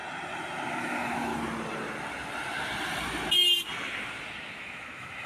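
Road traffic passing close: a cargo truck and cars go by with engine and tyre noise that swells and fades. A short vehicle horn toot sounds about three and a half seconds in and is the loudest sound.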